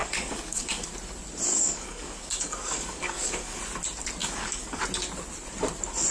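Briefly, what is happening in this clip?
Close-up eating sounds of two people eating rice and chicken curry with their hands: scattered wet chewing and lip-smacking clicks.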